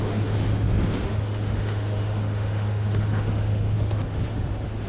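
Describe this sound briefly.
Steady low hum of a boat engine running, with wind noise on the microphone.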